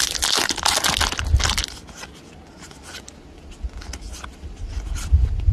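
Foil wrapper of a Pokémon trading card booster pack being torn open by hand, crinkling and crackling for about two seconds.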